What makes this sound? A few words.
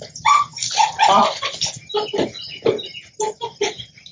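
dog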